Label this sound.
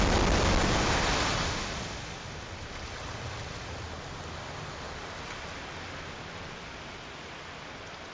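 ocean surf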